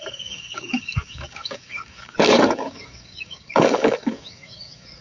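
A few small knocks and two louder short thuds, about two and three and a half seconds in, with a bird trilling faintly in the background.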